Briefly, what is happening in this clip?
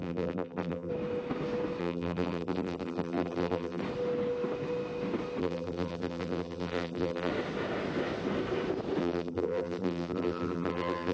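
Passenger train running on the rails, heard through an open carriage window: the steady rumble and clatter of the wheels, with long thin wheel squeals at times, typical of the tight curves of a mountain line.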